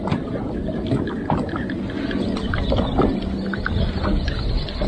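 Water lapping and splashing around a small boat at sea, with scattered short splashes. A steady low hum joins about one and a half seconds in.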